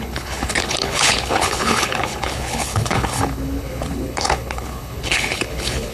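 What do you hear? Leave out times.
Cardboard box and card-and-plastic packaging being handled and pulled apart: intermittent rustling and crinkling with a few sharp clicks and snaps.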